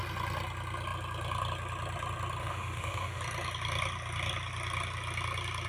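Sonalika tractor's diesel engine running steadily, a low even drone.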